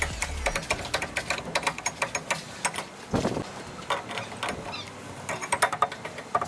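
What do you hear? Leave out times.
Irregular metal clinks and knocks from gloved hands handling a van's bare rear brake drum and hub, with short ringing squeaks among them.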